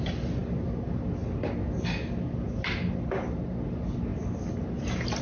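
Lemon juice squirted from a plastic squeeze bottle into a measuring spoon and dripped into a bowl of marinade: faint squirts and drips with a few light clicks.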